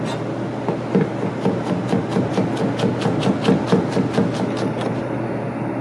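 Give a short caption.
Misono chef's knife slicing garlic cloves on a cutting board.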